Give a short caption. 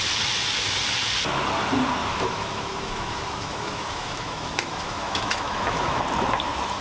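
Steady sizzling of food frying in oil.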